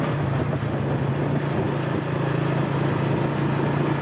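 Engine of the vehicle carrying the camera, running steadily at a constant pitch while it travels, with road and wind noise over it.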